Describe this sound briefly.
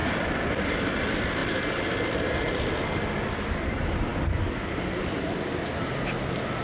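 Boeing 747-200 freighter's four turbofan engines running at low power as it taxis onto the runway and lines up for takeoff.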